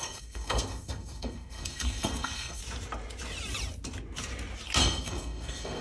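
Wooden slats of an IKEA LURÖY slatted bed base clattering and knocking together as they are rolled up and strapped, with one sharp knock about four and a half seconds in.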